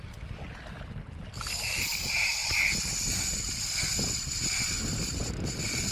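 Shimano spinning reel's drag screaming steadily as a hooked yellowtail kingfish pulls line off, starting about one and a half seconds in. Wind buffets the microphone underneath, with waves lapping at the shore.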